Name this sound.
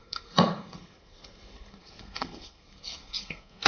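blender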